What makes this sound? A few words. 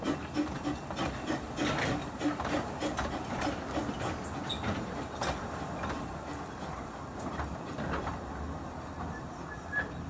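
steam train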